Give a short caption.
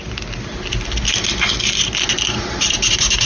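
Fine grey sandpaper rubbing along a thin wooden moulding strip, smoothing down wood fibres raised after soaking and drying.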